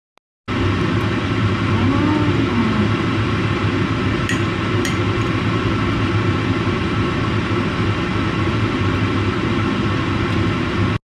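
Steady room noise with a low hum, starting and cutting off suddenly. Two light clicks come about half a second apart a little before the middle.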